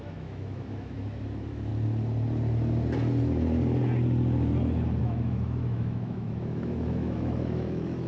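A motor vehicle's engine running with a steady low hum, growing louder about two seconds in and slowly easing off.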